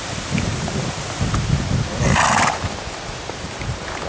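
Horse hooves thudding on a sand arena, with a short, loud snort from a horse about halfway through.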